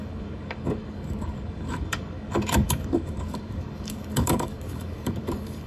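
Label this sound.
metal tool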